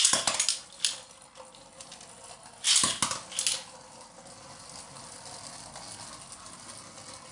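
A Beyblade launcher rips a top onto the stadium mat about half a second in, with a sharp clatter, and a second loud clatter of plastic tops follows a little after two and a half seconds in. Then two Beyblade Burst tops spin on the mat with a steady whirring scrape.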